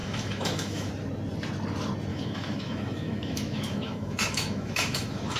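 Steady low hum with three short sharp clicks or knocks in the last two seconds, the last one the loudest.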